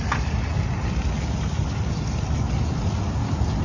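Water from a garden hose splashing steadily onto leafy plants: a constant rushing hiss with a heavy low rumble.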